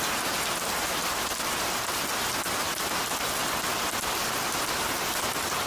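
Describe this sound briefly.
Steady rain falling on a surface: an even hiss with many small, sharp drop ticks scattered through it.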